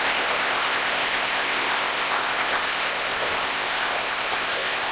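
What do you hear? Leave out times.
Steady, unbroken hiss of rain.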